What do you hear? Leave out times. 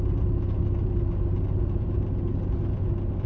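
Iveco 370S.12.30 coach's diesel engine idling steadily, heard from inside the cabin.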